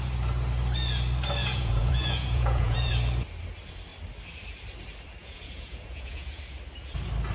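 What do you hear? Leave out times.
Outdoor ambience.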